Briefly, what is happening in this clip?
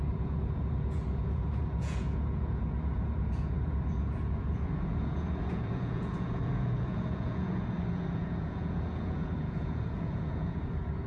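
City bus running along, heard from inside: a steady low engine drone with a few brief clicks and rattles.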